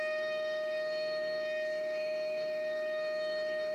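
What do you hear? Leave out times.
Federal Signal Thunderbolt 1000 outdoor warning siren sounding during a test, holding one steady tone with no rise or fall in pitch.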